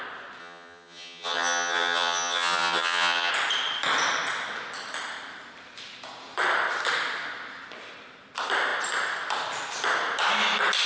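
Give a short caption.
Table tennis ball being hit back and forth with bats and bouncing on the table through several rallies, each contact a sharp click with a short ring that dies away, in runs broken by pauses between points.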